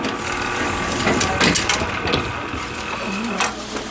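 Elevator door machinery running, a mechanical whir with sharp clunks about one and a half seconds in and again near the end.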